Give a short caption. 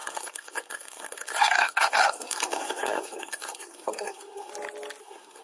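Clear plastic door water-shield sheet crinkling and rustling with small clicks as hands handle it inside an opened car door.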